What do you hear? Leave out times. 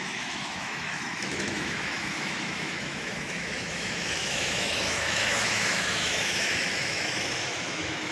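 Road traffic on a wide highway.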